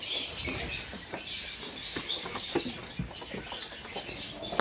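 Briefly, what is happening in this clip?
Hooves of black Karnataka (tagaru) lambs knocking and shuffling on a wooden plank floor as they jostle.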